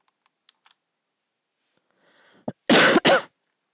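A few faint mouse clicks, then a quick intake of breath and a loud two-part cough about three seconds in.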